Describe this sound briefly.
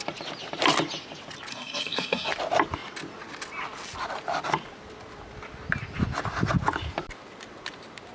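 Food-prep sounds: light clicks and knocks of handling vegetables.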